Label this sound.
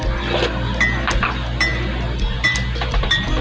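spoon and glass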